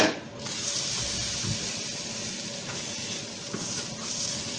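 A sharp clatter at the start, then a spinach tortilla sizzling steadily in a frying pan.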